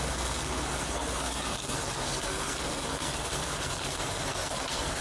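Whole cumin, black pepper and coriander seeds crackling steadily in a hot pan as they roast, with scattered sharp pops. A low hum fades out about two seconds in.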